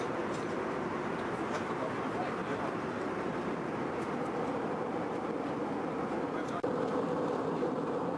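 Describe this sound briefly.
Steady jet airliner cabin noise from a window seat: the even rush of the engines and airflow.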